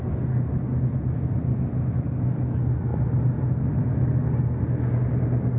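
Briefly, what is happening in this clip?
Engines of vintage race cars running steadily at low revs as the cars roll slowly past, a loud, deep, even drone.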